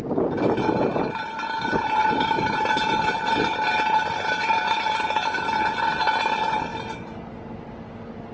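A steady high buzzing tone with several overtones starts about half a second in, holds for about six seconds and then stops, leaving a fainter low steady hum.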